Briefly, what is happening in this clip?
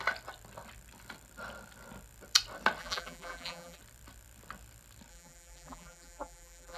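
Sipping through a straw from a glass mason-jar mug.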